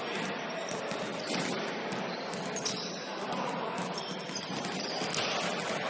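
Indoor basketball court during a free throw: faint high-pitched chirping squeaks over the hall's background, then a single sharp knock about five seconds in as the shot reaches the rim.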